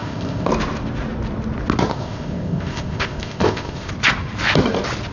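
Tennis rally: sharp racket-on-ball hits and ball bounces, several knocks a second or so apart, the loudest a little before the end, with the player's shoes moving on the court between them.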